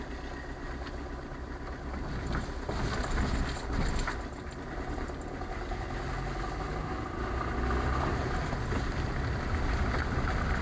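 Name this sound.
car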